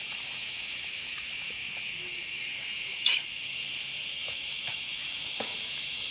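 Steady high-pitched insect chorus. About three and a half seconds in there is a single short, sharp high squeak.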